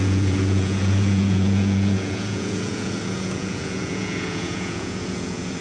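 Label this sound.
engine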